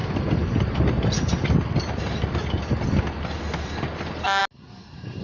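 Sugar cane train's wagons (cane bins) rolling past, a steady rumble with rapid clanking and rattling from the wheels and couplings. About four and a half seconds in comes one short, loud horn toot, which is cut off abruptly.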